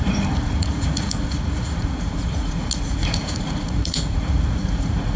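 Stainless-steel flip-lock folding clasp of a Tudor Iconaut bracelet being handled with cotton gloves: a few faint, sharp metal clicks, the loudest a double click about three and a half seconds in, over a low steady hum.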